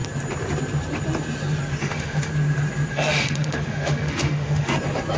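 Bus engine running with steady low drone and road noise, heard from inside the cabin while the bus is moving. A short burst of hiss and clicks comes about three seconds in.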